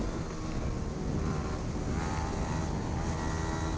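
Sport motorcycle riding at speed, its engine running steadily under heavy wind buffeting on the microphone.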